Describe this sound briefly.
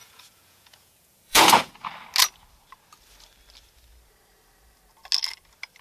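A 12-gauge pump-action shotgun (Rock Island All Gen 12) is fired shot after shot, with the clack of the pump being racked between shots.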